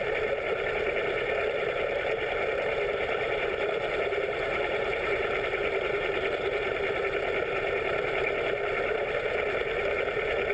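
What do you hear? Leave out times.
A yacht's engine driving its 16-inch, two-blade folding propeller, heard underwater as a steady, unchanging drone.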